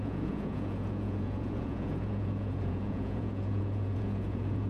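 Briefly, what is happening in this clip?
Engine of a stand-on lawn machine running steadily at working speed as it drives across the lawn, a strong, even low hum with a rougher noise over it.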